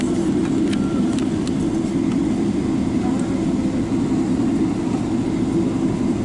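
Steady roar and rumble heard inside the cabin of a Boeing 777-300ER rolling out on the runway just after touchdown, spoilers raised. It gets slightly louder at the start, with a few faint rattles.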